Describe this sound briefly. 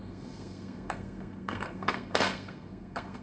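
Scattered small clicks, taps and scrapes from handling a glass perfume bottle and its cardboard box on a tabletop, over a steady low hum.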